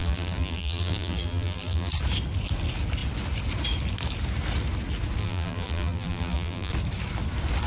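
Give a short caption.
Onion chive stalks rustling and snapping now and then as a hand picks them, a few sharp clicks spread through, over a low steady rumble of wind on the microphone.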